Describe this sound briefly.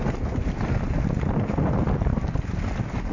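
Steady wind buffeting the microphone over the running noise of a fishing boat under way at sea.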